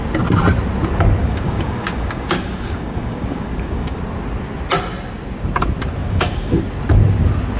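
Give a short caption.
Scattered clicks and knocks of tools and metal parts being handled, about a dozen at uneven intervals, a few of them sharp and ringing, over a low steady background noise.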